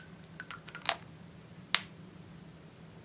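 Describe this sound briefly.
Silver lipstick case clicking as it is handled and its cap is pushed back on: a few light clicks.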